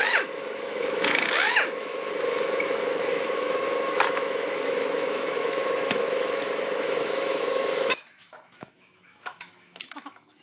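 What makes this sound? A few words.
impact wrench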